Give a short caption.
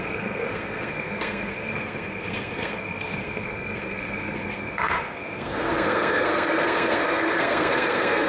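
Countertop blender blending a thin liquid dressing.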